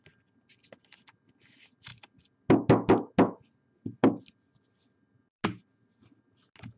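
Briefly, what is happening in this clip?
Rigid plastic top loaders holding trading cards clicking and knocking against each other and the tabletop as they are handled.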